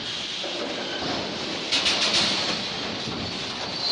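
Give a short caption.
EPS 3D wire-mesh panel welding machine running.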